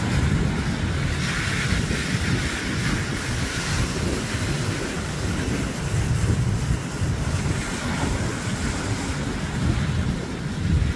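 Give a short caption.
Ocean surf breaking against a rocky outcrop.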